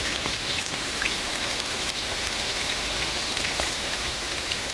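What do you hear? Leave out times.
Battered squid rings deep-frying in hot oil in a cast-iron cauldron.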